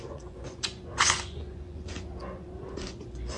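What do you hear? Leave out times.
Mouth noises of eating raw bitter melon (ampalaya): crisp crunching bites and chewing in irregular strokes.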